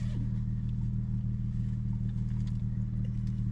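Car engine idling, heard inside the cabin as a steady low drone, with a brief faint rustle near the start.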